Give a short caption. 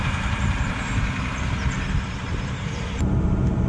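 Four-wheel-drive expedition truck driving along a dirt track, its engine running with a steady low rumble.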